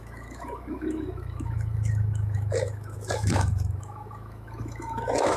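Small motorcycle engine running at low speed, a little louder about one and a half seconds in, with a few sharp knocks near the middle and end.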